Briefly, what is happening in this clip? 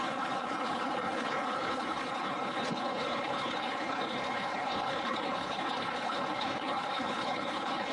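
Handheld flame torch burning steadily against a semi truck's frozen air brakes, heard over the even, steady hum of an idling engine.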